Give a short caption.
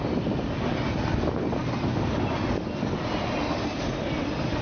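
Union Pacific freight train's autorack and double-stack container cars rolling past close by, a steady rumble and clatter of steel wheels on the rails, with a faint wavering wheel squeal.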